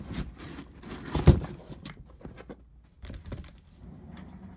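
Cardboard shipping box being handled and opened: flaps rustling and scraping in short bursts, with one loud knock about one and a half seconds in.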